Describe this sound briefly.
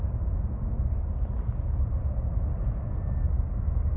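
Wind buffeting the microphone on an open riverbank.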